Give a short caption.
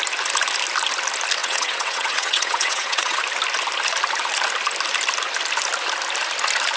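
Running water: a steady rush of splashing and trickling, with no deep rumble.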